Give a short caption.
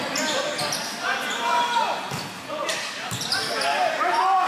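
Volleyball rally in a large, reverberant gym: the ball is struck again and again with sharp smacks, while players and spectators shout and call out in short bursts.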